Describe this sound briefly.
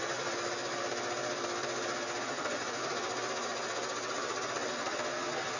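Sewing machine running fast and steadily, its needle stitching continuously in freehand machine embroidery.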